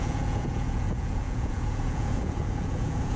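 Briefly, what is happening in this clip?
BMW R 1200 C motorcycle's boxer twin engine running steadily at an easy cruise, with an even engine hum throughout.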